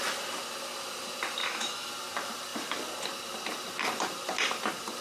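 Light metallic clicks and knocks as the oiled intermediate gear pin is worked into a Land Rover LT230 transfer box casing, a few faint ones at first, then sharper ones in the last two seconds.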